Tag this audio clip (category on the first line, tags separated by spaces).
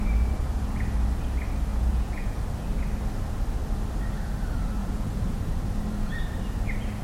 Soundscapes > Nature
modified-soundscape artistic-intervention sound-installation nature data-to-sound Dendrophone phenological-recording natural-soundscape weather-data soundscape alice-holt-forest field-recording raspberry-pi